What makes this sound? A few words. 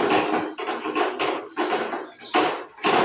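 spatula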